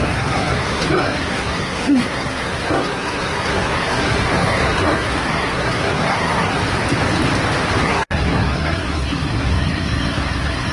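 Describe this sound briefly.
Heavy tropical downpour: a steady hiss of rain pouring onto a paved patio and palm trees.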